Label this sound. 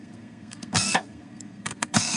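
drill-driver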